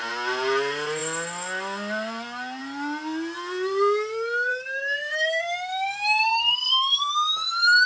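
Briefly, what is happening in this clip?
A test tone played through the Lasonic TRC-919 boombox sweeps steadily upward in pitch, from a low hum to a high whistle, with strong overtones.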